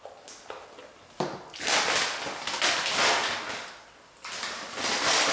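Crinkling, rustling handling noise of food packaging and sauce containers being moved around on the table, in two stretches with a short quiet gap just after three and a half seconds in.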